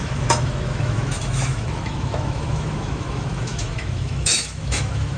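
Eggs frying in a wide, shallow pan of oil, sizzling steadily, with a few sharp clicks of a metal spatula against the pan. A brief, louder scrape comes about four seconds in.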